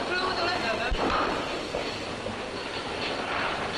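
Indistinct voices talking over the hiss of an old film soundtrack, with a single sharp thump about a second in.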